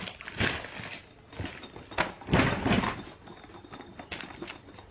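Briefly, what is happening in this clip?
Close handling noise from toys being picked up and wiped.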